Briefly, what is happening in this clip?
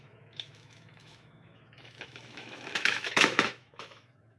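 Die-cast metal toy cars clinking and clacking as they are handled, set down on a plastic table top, knocked against each other and dropped into the table's plastic side tray.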